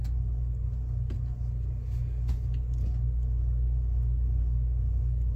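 A steady low hum, with a few faint crisp clicks of baby sulcata tortoises biting into leafy greens.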